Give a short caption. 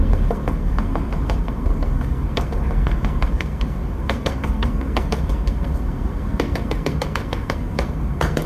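Sponge dauber dabbing acrylic paint onto a canvas.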